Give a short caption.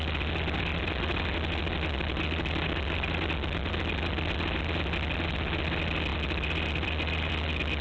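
600cc micro sprint car's motorcycle engine running hard through the laps of a dirt-track race, heard from a camera mounted on the car as a loud, steady drone.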